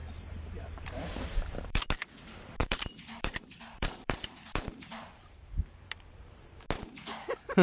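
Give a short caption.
Shotguns firing at pigeons in a rapid, uneven volley.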